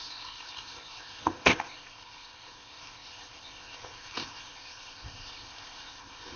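Steady hiss of background noise, broken by two sharp clicks in quick succession about a second in and a softer click a few seconds later.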